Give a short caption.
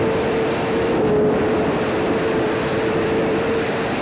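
BMW S1000RR's inline-four engine accelerating hard under full throttle.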